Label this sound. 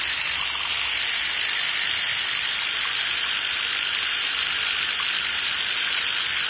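electric stirrer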